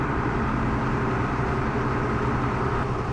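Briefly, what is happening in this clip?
A fishing boat's inboard diesel engine running with a loud, steady low drone. Its pitch and tone shift abruptly several times.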